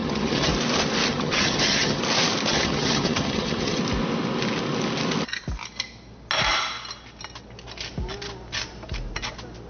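Plastic bread bag crinkling and rustling as it is handled. It stops abruptly about five seconds in, followed by one sharp clink and light scraping of a container and table knife against a ceramic plate as mashed avocado goes onto toast.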